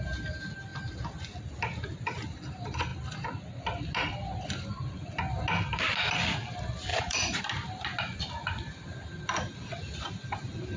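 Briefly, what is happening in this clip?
Irregular light metallic clicks and taps of a bolt and an Allen key against a motorcycle's rear brake master cylinder and its footpeg mounting bracket as the cylinder is fitted.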